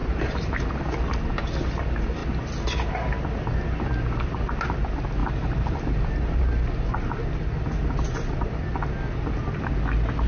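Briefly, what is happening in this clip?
Chicken and potato stew simmering in an electric cooking pot over a steady low hum, with scattered sharp clinks of a utensil on the dishes.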